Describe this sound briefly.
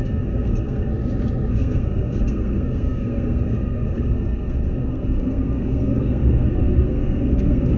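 Inside the passenger car of a Relay Kamome limited-express electric train: the steady low rumble of the train running on the rails.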